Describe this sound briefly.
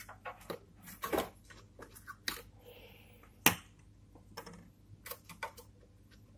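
Plastic clicks and knocks as RAM slot latches are pressed open and memory modules handled and pulled from a desktop motherboard: about seven sharp clicks scattered among softer taps and rustles.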